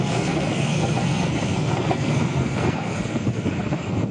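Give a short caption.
Passenger train passing behind a diesel locomotive.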